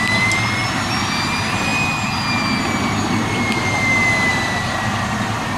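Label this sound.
turbine engine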